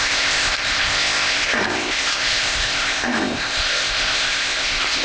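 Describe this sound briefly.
Potato cubes frying in a hot spice paste in a metal pan, with a steady sizzle, stirred with a wooden spatula that scrapes the pan now and then.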